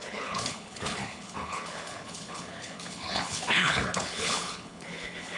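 Puppy playing with a toy ball on a hard floor: scattered clicks and knocks of the toy and its claws, with one short, loud dog vocal sound a little under four seconds in.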